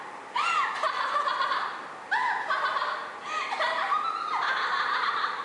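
A woman's high-pitched laughter in repeated bursts, each starting suddenly with a rising and falling pitch, about one burst every second or two.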